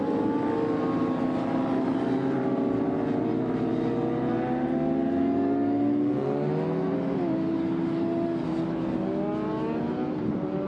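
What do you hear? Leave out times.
Sport motorcycle engines running and revving as bikes pull away and ride past, several engine notes at once sliding up and down in pitch over a steady engine drone, with passing road traffic.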